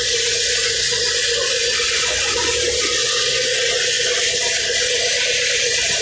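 Wheel loader's diesel engine running steadily, heard from inside the cab, with a dense steady hiss over a low rumble and a held tone.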